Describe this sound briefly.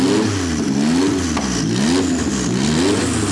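Race car engine idling steadily.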